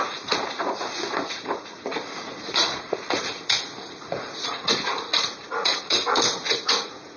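Two golden retrievers scuffling in play on a hardwood floor: a run of sharp clicks and taps from claws and paws on the wood, busiest between about two and a half and six and a half seconds in.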